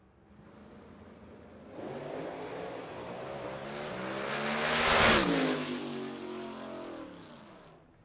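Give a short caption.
Drag race cars launching and accelerating at full throttle down the strip.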